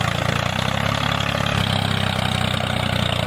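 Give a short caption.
Tractor engine idling steadily, with a low, even throb.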